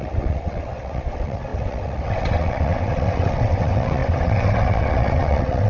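Small diesel shunting locomotive approaching slowly along the track, its engine running steadily and growing louder about halfway through as it draws near.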